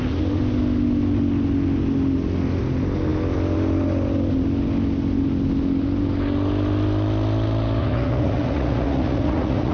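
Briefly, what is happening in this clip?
Yamaha XTZ 250's single-cylinder four-stroke engine running at road speed.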